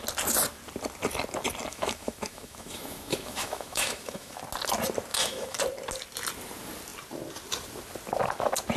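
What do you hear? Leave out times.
Close-miked chewing of a Korean street-style toast sandwich: irregular wet mouth clicks and soft crunches as the bread and filling are bitten and chewed.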